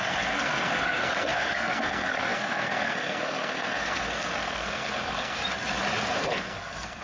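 Ford Ranger pickup engine working under load in two-wheel drive, trying to get up an off-road obstacle without getting through. There is a sharp knock about six seconds in.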